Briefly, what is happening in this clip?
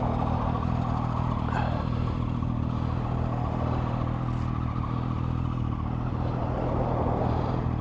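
Yamaha Tracer 9 GT's 890 cc three-cylinder engine running at a steady pitch.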